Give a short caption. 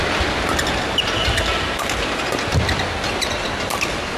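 A badminton rally heard faintly.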